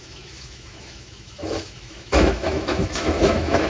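Rinse water and suds sloshing inside a plastic drum as it is shaken on its side, with knocks from the drum. The sloshing starts loudly a little past two seconds in, after a quiet start and one short slosh.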